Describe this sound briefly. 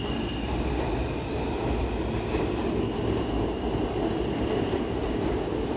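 New York City subway train running with a steady rumble.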